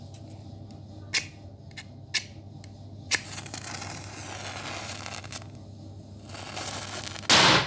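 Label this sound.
toy cannon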